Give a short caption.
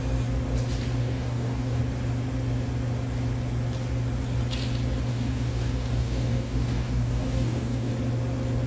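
Bridgeport Series I CNC vertical milling machine running with its table traversing.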